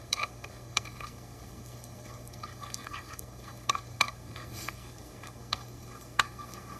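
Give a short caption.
Silicone spatula stirring and scraping thick ube paste in a bowl, with the ube powder absorbing boiling water: faint, irregular squishing and light clicks.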